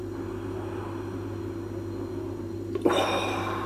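A man's breath through the nose over a beer glass, a breathy rush of about a second coming about three seconds in, set against a quiet room with a steady low hum.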